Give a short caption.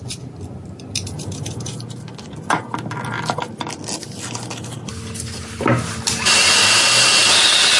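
Small clicks and scrapes as a screwdriver pries the emblem out of a leather-covered shift knob and hands turn the knob over.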